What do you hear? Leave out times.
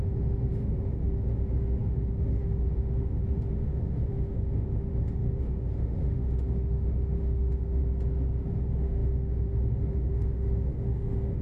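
Regional train running, heard from inside the carriage: a steady low rumble under a constant hum.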